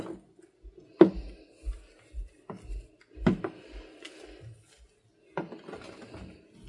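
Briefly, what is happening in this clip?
About five sharp knocks and clatters of hard objects being handled, irregularly spaced, with softer taps and low thuds between them and a low steady hum underneath.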